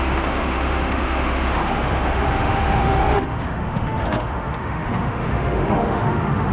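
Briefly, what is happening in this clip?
Steady low engine hum with motorway traffic noise.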